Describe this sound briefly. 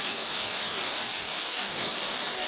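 Steady hiss of a pressurized spray from a thin hose nozzle worked into the spark plug holes of a petrol engine during carbon cleaning.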